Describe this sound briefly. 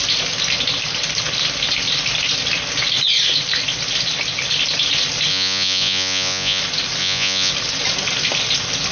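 Flour-coated pork ribs deep-frying in hot oil in a wok, a steady crackling sizzle.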